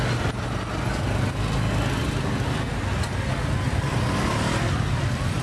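Busy street traffic: motorbikes and cars running close by, a steady low engine rumble under a general road hiss.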